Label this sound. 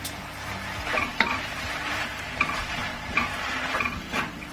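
stir-fry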